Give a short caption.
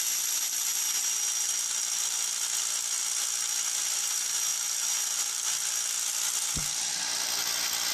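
Corded power drill with a long 12 mm masonry bit running steadily as it bores into rock, with a constant high whine.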